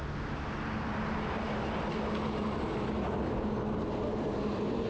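Steady wind and road noise on a moving bicycle, with a steady low hum of traffic; a heavy lorry passes close by a few seconds in.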